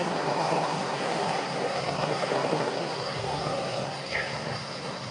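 Outdoor ambience with a steady high insect drone. Two short, high, falling chirps come near the end.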